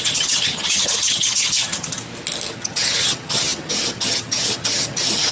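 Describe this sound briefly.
Aerosol can of clear acrylic enamel: a rattle as it is shaken.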